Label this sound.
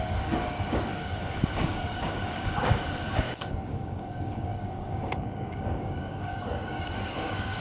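train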